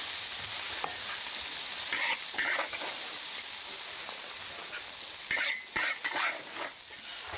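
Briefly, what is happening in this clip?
Hornets and chopped green chilies stir-frying in hot oil in a wok: steady sizzling, with a metal spatula scraping and tossing against the wok in irregular strokes.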